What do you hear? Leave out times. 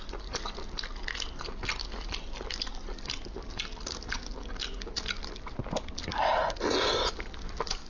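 Close-miked eating of snails in sauce: shells clicking between gloved fingers, with biting and chewing and many short sharp clicks throughout.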